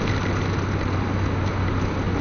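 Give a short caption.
A motorcycle running steadily at riding speed, a constant low engine drone under the hiss of rain and wet road.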